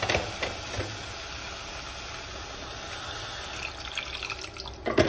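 Water poured steadily from a bottle into a steel kadai of cooked onion-tomato masala. A few sharp clatters near the end.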